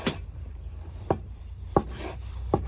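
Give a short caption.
Chef's knife slicing through a soft cooked mushroom and knocking on a wooden cutting board, one stroke at a time.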